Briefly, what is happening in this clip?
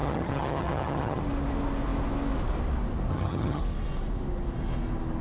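2023 BMW M2's twin-turbo straight-six engine under hard driving, heard from inside the cabin over steady road and wind noise. Its pitch climbs and falls again and again as the revs rise and drop through the corners and gear changes.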